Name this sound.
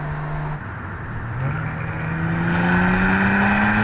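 car engine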